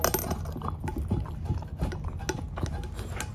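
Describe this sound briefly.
A dog eating dog food from a stainless steel bowl: its tongue, teeth and the food clink and scrape against the metal in irregular clicks.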